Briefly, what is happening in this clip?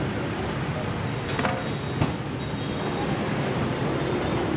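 Steady rushing noise of a large noodle pot boiling hard on its gas burner.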